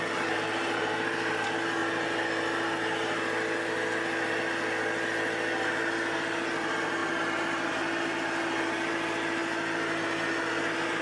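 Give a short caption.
John Deere loader's engine running steadily as the machine drives, heard from inside its cab: an even, unbroken drone.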